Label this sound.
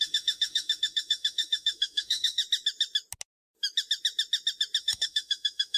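falcon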